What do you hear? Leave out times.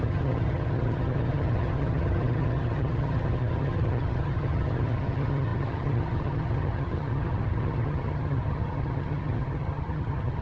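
Steady road and engine noise of a car driving at speed, heard from inside the cabin as a low rumble with a faint steady hum.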